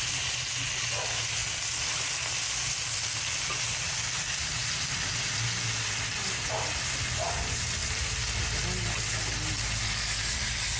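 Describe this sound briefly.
Tilapia pieces frying in a wok with chilies, a steady sizzle.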